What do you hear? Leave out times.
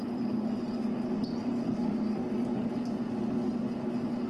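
Metal lathe running steadily with a parting blade fed deep into a large-diameter steel bar, giving a steady hum.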